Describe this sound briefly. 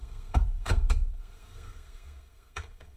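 Knocks and clicks of a sliding compound miter saw being handled and moved, its plastic and metal parts bumping, with a low rumble under them. About eight separate knocks.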